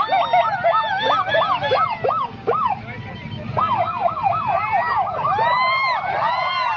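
Several police escort sirens yelping together, a dense overlap of quick rising-and-falling whoops, with a low rumble of crowd and motorcycle engines underneath. The whoops thin out for about a second midway, then pack in again.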